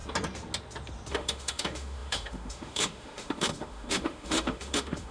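Irregular metallic clicks and clinks of hand tools and a steel mounting bracket being worked into place among engine-bay parts, over a low rumble.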